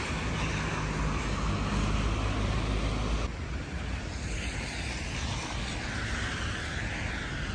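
Traffic on a rain-soaked city street: vehicles running on the wet road with a steady rumble and hiss, along with the rain. The sound changes abruptly about three and a half seconds in, the low rumble dropping away and a brighter wavering hiss taking over.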